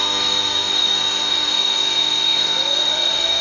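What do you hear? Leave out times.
Very loud, sustained drone of many steady ringing tones from a guitar-amp app's hall reverb, like a self-sustaining reverb wash or feedback.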